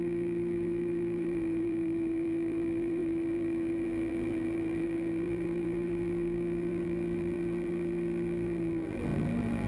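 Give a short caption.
Engine and pusher propeller of a Polaris Motor flying inflatable boat running steadily in flight.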